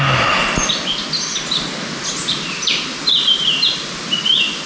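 Wild birds singing: a series of short, high chirps and stepped notes, starting about a second in and stopping shortly before the end. A louder noise fades away at the very start.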